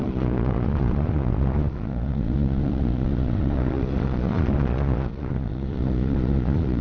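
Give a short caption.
Dirt bike engine recorded by a helmet-mounted GoPro Hero5 with its manual audio control set to wind-only reduction.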